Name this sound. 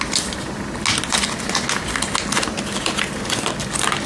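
plastic bag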